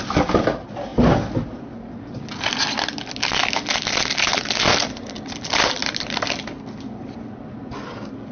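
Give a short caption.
Cellophane shrink wrap being torn and crumpled off a sealed trading-card box.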